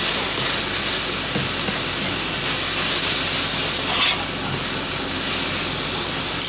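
Rehydrated kogome fern shoots and carrots sizzling steadily in oil in a frying pan as they are stirred with metal tongs, with a light click about four seconds in and a few more near the end.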